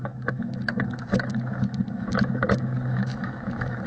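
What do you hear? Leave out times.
Bicycle riding along a packed snow trail: a steady low rolling rumble of the tyres on snow, with irregular sharp clicks and knocks from the bike over bumps.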